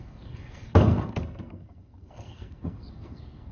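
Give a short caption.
Large plastic wheeled garbage cart being tipped to pour out cleaning solution and set back down.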